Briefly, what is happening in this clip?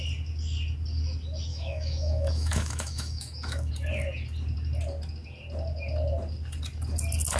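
Caged spotted dove moving and flapping its wings, giving faint sharp rustles several times.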